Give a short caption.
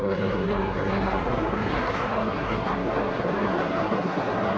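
Low-flying military helicopters overhead: a loud, continuous engine and rotor drone with a steady hum that swells and fades as the aircraft pass.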